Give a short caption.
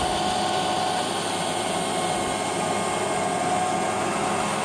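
Neato robot vacuum running across carpet in spot-cleaning mode, its motors giving a steady whirring hum.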